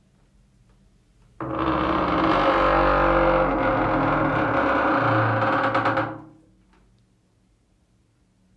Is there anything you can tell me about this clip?
Wooden door squeak 1
Fieldrecording of a wooden bathroom door squeaking. Recorded using iPhone SE internal microphone
Door, Squeak, Wooden, close, fieldrecording, open